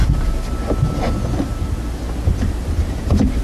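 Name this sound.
camera mirror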